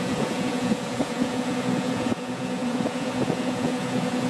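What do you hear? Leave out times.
Wakeboard tow boat's engine running steadily at towing speed, with water rushing in the churning wake and wind on the moving boat.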